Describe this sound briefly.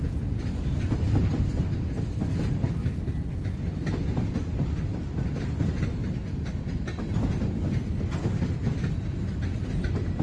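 Freight train's covered hopper cars rolling past: a steady rumble with a continual clickety-clack of wheels over rail joints.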